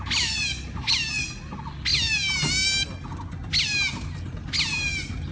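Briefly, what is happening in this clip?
Smooth-coated otters calling.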